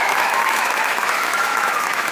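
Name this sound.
audience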